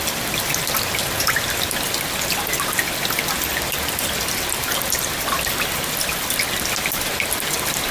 Saint-Martin-de-Nigelles, France - Drouette river
It's the end of a long sad rain. Into an old wash-house and near a farm, the Drouette river flows very quietly.
9 August 2017, ~17:00